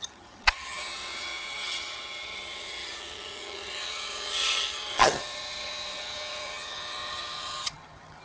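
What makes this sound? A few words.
hair clipper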